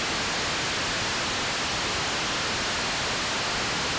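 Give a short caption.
KSLV-II 7-tonne-class liquid-propellant (LOX/kerosene) rocket engine firing steadily in a long-duration ground hot-fire test: a loud, even rushing noise with no pitch, heaviest in the upper range. It does not change throughout, the sign of steady-state thrust in mid-burn.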